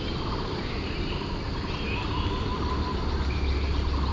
水上巷, 埔里鎮桃米里, Nantou County - early morning
Bird sounds, Crowing sounds, Morning road in the mountains
Nantou County, Puli Township, 水上巷